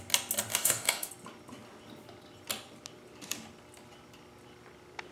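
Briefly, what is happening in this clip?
Pull chain of an Emerson Builder ceiling fan being tugged.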